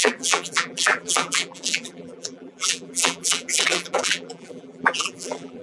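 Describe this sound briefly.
A deck of oracle cards being shuffled by hand.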